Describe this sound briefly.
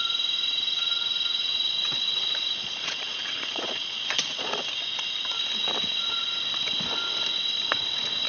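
Night-time tropical forest insect chorus: a steady high drone of crickets with rapid chirping pulses above it and a fainter broken note coming and going.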